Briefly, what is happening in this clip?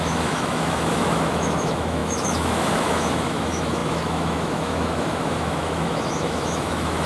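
Waves washing against the shore with wind, over a low steady hum.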